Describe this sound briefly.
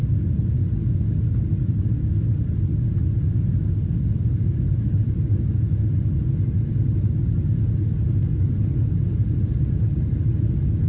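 Boeing 777-300 jet engines and airframe heard inside the passenger cabin as a loud, steady low rumble at high thrust, typical of the takeoff roll and climb.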